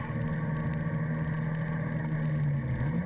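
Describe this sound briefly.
Alfa Romeo 155 race car's engine, heard from inside the stripped cockpit, running hard under racing load. Its pitch steps down and up with gear changes.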